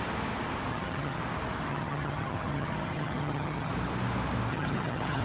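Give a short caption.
Street traffic: a steady rush of cars on the road.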